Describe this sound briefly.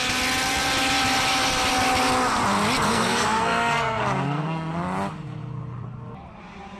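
Two drift cars sliding in tandem, engines held at high revs, with tyres squealing and hissing.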